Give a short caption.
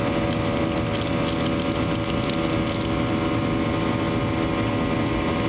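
Boeing 737-800's CFM56-7B turbofan engines heard from inside the cabin during the climb after take-off: a loud, steady drone with several steady whining tones laid over it.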